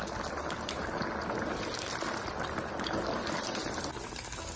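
Tofu cubes deep-frying in hot oil in a stainless steel pot: the oil bubbles and crackles steadily.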